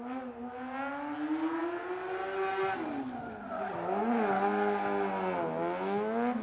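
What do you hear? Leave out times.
Honda Hornet 600 inline-four motorbike engine in a modified Piaggio Ape three-wheeler, revved hard while drifting.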